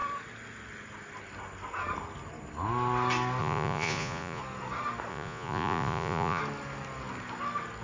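Cattle mooing: three long, deep calls about two and a half seconds apart, each rising in pitch at the start and then held.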